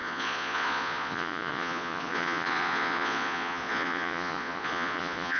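Table tennis rally: the celluloid ball clicking off rackets and table about twice a second, ringing in a large hall. Near the end a loud, steady held tone comes in over the hits.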